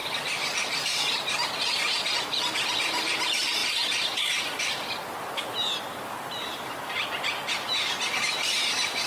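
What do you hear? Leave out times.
A flock of monk (Quaker) parakeets chattering and squawking continuously, many short, harsh calls overlapping, over steady background noise.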